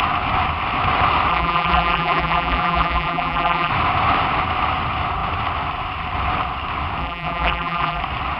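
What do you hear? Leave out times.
Mountain bikes riding in a group over a dusty dirt track, heard from a helmet-mounted camera: a steady rolling noise of tyres on loose dirt with a constant low clatter of jolts.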